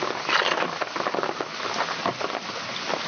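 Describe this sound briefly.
Lemon sour concentrate and soda water poured over ice into a tall glass, the carbonated drink fizzing and crackling steadily.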